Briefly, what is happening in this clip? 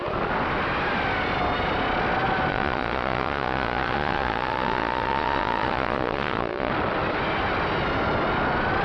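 Mini race quad's brushless motors and propellers whining, the pitch sliding up and down with throttle over a steady rush of wind and prop wash, heard from the onboard camera.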